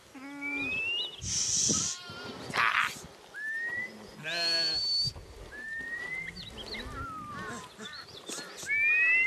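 A flock of sheep bleating, several animals calling in turn with wavering cries, mixed with short rising whistles.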